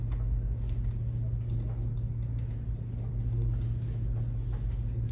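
Scattered light clicks of a computer mouse and keyboard being operated at a workstation, over a steady low hum.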